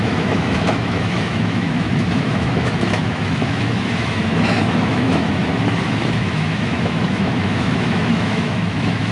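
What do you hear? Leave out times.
Steady rush of wind and water aboard a Leopard 45 sailing catamaran beating close-hauled in strong wind, with a heavy low rumble underneath.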